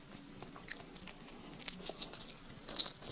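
Close-miked peeling of a raw red shrimp by hand: small crackling clicks of shell coming apart, denser about three seconds in as the shrimp reaches the mouth, with wet mouth and biting sounds.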